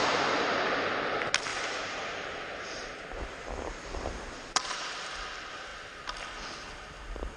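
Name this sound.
ice skates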